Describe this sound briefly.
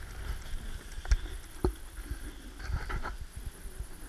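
Snowboard sliding and scraping over packed snow.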